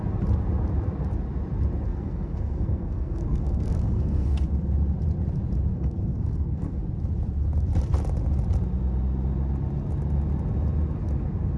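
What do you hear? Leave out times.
Steady low rumble of tyre, road and engine noise inside a car's cabin while driving at speed, with a few light ticks here and there.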